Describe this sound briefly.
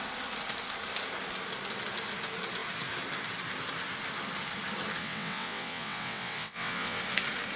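N gauge Dapol Class 52 'Western' model diesel locomotive running on the layout: a steady whirring hiss from the small motor and wheels on the track.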